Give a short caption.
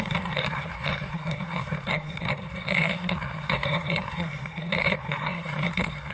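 O.S. 1.60FX two-stroke glow engine on a giant-scale RC airplane dying in flight.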